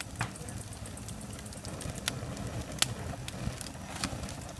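A tall flame burning up out of a tube in a fire pit, crackling with scattered sharp pops and clicks over a low steady rumble.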